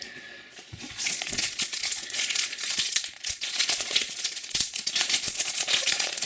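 A foil trading-card pack (Topps Slam Attax 10th Edition) being crinkled and torn open by hand: a dense run of crackling and ripping foil starting about a second in.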